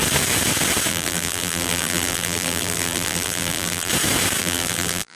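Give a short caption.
High-voltage flyback arc buzzing and crackling loudly and steadily as it runs through powered high-voltage modules.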